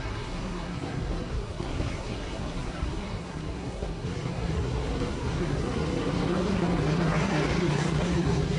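Motor vehicle engine drone heard while riding a road bike, over wind rush on the microphone. The drone grows louder about halfway through and peaks near the end, as the vehicle comes close.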